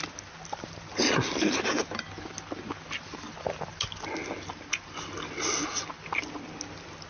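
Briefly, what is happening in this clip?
A person eating close to the microphone: chewing and mouth noises, with frequent sharp clicks of chopsticks and a spoon against the bowls, and a few longer, louder sounds.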